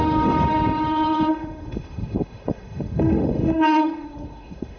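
EMU local train sounding its horn twice as it approaches: a long blast of nearly two seconds, then a shorter one about three seconds in. Its wheels clatter over the rail joints throughout.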